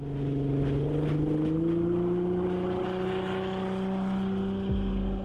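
A boat's 2.8-litre VW VR6 engine running at speed, its pitch climbing slowly as it pulls harder, over a rush of water and wind.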